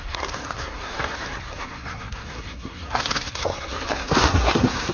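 Water splashing at the surface in short bursts, starting about three seconds in and loudest near four and a half seconds, over a low wind rumble on the microphone.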